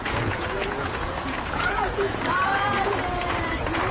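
Young children's high-pitched voices calling and chattering, too indistinct for words, with scattered light knocks and a low outdoor rumble.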